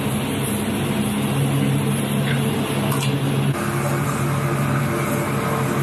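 Steady drone of commercial kitchen equipment, with an egg frying in oil in a non-stick wok over a gas burner; a couple of light clicks about two and a half seconds in.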